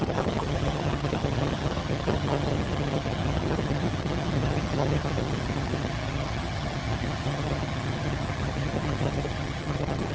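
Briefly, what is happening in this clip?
Strong wind buffeting the microphone.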